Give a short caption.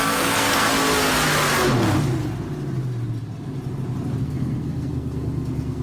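GM LS6 5.7-litre V8 from a Cadillac CTS-V running on an engine dyno through open exhaust stacks. It idles with a few quick revs.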